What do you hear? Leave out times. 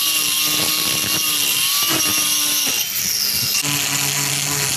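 An angle grinder with a sanding disc runs against the face of a wood slice, its whine wavering as it is pressed and eased.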